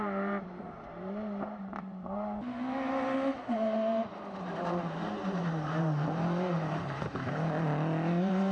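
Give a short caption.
Race cars' engines revving hard through a cone slalom. The engine note climbs and falls again and again as the drivers accelerate, lift and brake between the chicanes, with a few brief drops at gear changes.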